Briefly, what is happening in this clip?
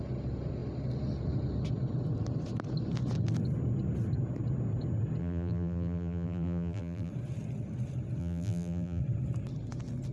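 Car driving at steady speed: a continuous low rumble of engine and road noise.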